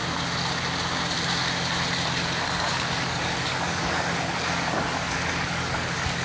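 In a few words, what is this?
rain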